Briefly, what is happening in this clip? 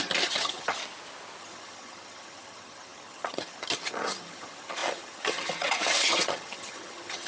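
Rustling and clicking of record sleeves and packaging being handled, as a vinyl LP and its printed paper inner sleeve are moved about.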